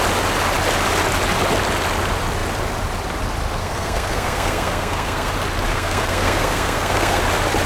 Wetlands, Tide
Zoom H6 +Rode NT4
連江縣, 福建省, Mainland - Taiwan Border, 14 October 2014